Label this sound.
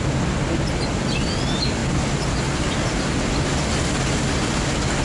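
finch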